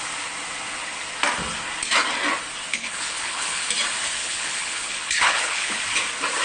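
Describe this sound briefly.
Raw chicken pieces sizzling as they fry in a wok of sautéed onions.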